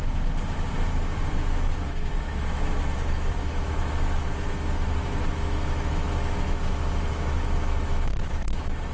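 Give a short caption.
Mercedes-Benz Unimog 1300 L's six-cylinder diesel engine running steadily under load as the truck drives along a gravel track, heard from inside the cab as a heavy, low engine drone.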